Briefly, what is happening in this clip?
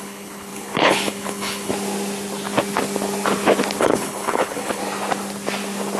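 Sharp knocks and bangs.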